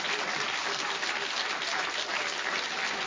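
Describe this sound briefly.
Live audience applauding: a steady, dense patter of many hands clapping.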